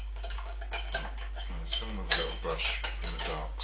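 Small clinks and scrapes of oil-painting tools against glass as the painter works at his palette, with one sharper click a little past halfway.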